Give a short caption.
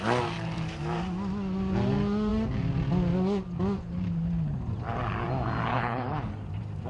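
Off-road race vehicles passing on a dirt course, their engines revving up and falling back through gear changes as each one comes through.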